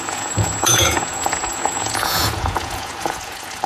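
Thick tamarind and dried-plum chutney bubbling in a saucepan, a crackle of small popping bubbles that slowly dies down with the stove flame just turned off. A single sharp clink about a second in.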